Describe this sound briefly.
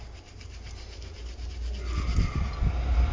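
Hands rolling and rubbing soft gram-flour dough into logs, a soft rubbing sound.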